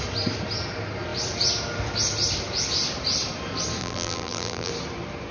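A small bird chirping repeatedly, short high notes at about three a second that stop about four and a half seconds in, over a faint steady hum.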